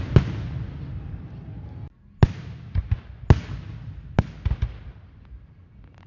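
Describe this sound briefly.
Aerial fireworks going off.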